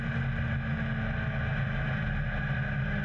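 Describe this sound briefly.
Dirt-track race car engine heard from inside the open cockpit over a steady low drone.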